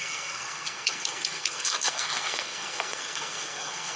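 Dry leaf litter crackling under a monkey's feet: four sharp clicks in quick succession about a second in, then a short patch of crackling.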